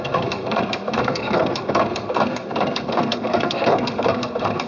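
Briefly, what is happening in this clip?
Singer Quantum Stylist 9960 sewing machine stitching slowly with a ruffler attachment, giving a quick, even ticking. The ruffler is set to push in a pleat every sixth stitch.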